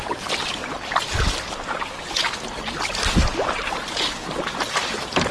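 Kayak paddling on calm water: the Aquabound paddle's blades dip in alternately, with a dull splash about every two seconds. Water trickles and drips off the blades in between.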